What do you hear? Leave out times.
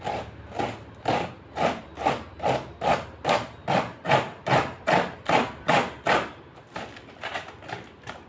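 Cardboard box and thick wrapping of a cricket bat being torn open by hand.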